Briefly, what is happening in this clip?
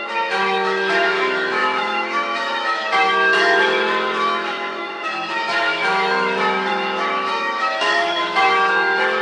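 Change ringing on a 1954 Gillett and Johnston ring of eight church bells: a steady, even run of bell strikes with no gaps.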